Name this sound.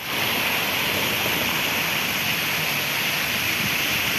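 ambient noise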